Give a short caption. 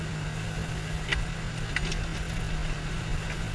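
Engine and drivetrain of a 4x4 heard from inside the cabin while driving over desert sand, a steady low hum.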